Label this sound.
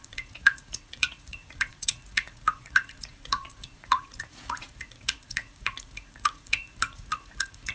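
water drip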